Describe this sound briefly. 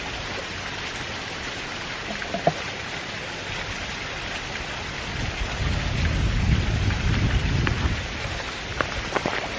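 Steady rush of a small waterfall, with sharp clicks and crackles from a plastic bottle and a soft water bag as water is squeezed through a filter into the bottle.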